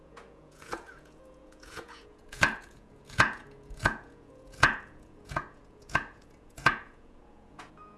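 Chef's knife chopping green onions on a wooden board: about ten sharp, separate strikes at a slow, even pace, the loudest in the middle stretch.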